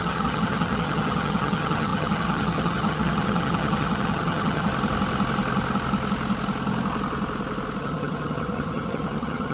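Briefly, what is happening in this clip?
Ford E450 Super Duty bus engine idling steadily under the open hood, with an even pulse.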